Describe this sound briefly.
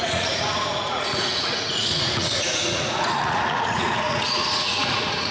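Basketball bouncing on a hardwood gym floor during a game, mixed with players' voices calling out, all echoing in the large gym.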